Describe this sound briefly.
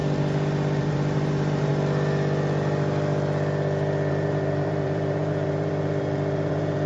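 Ryobi 2300 inverter generator's single-cylinder four-stroke engine running loud and steady at a constant speed, just after starting. The engine runs normally, but the generator is making no power and shows an overload fault, which points to a failed inverter module.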